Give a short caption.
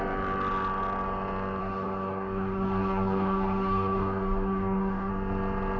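Powered parachute's Rotax 447 two-stroke twin-cylinder engine running at a steady throttle.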